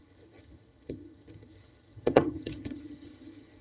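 Light clicks from handling titanium slipjoint pocket knives: a faint click about a second in, then a sharper click a little past two seconds followed by a couple of softer ones, over a faint steady low hum.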